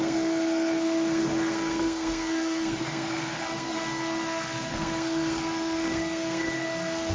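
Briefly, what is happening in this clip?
Singer stick vacuum cleaner running steadily: an even motor whine that holds one pitch over a strong hiss of rushing air.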